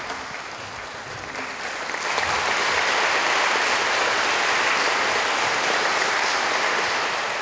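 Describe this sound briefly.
Concert audience applauding at the close of a string orchestra performance.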